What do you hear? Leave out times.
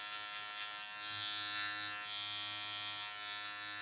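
Electric hair clippers running with a steady buzz.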